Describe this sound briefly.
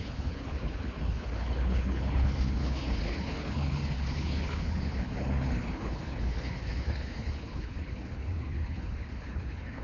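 Outdoor city street ambience.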